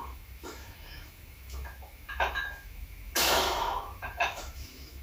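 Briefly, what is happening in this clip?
A man breathing hard through alternating dumbbell bicep curls.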